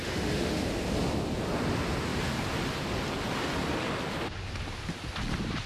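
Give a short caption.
Ocean shore-break waves crashing and whitewater rushing around the camera, with heavy wind buffeting on the microphone.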